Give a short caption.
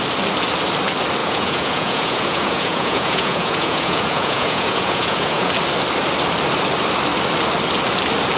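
Steady rain: an even, unchanging hiss of falling drops.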